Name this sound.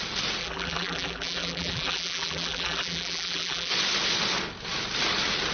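rain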